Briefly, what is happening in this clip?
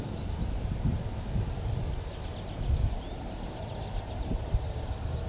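Crickets and other insects trilling steadily in late-summer grass, with a faint low rumble of wind or distant noise underneath.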